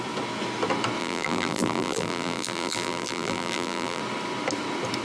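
Plastic microfilm reel being pushed onto the reader's spindle: a series of light clicks and knocks, most of them bunched in the first half, over a faint steady tone.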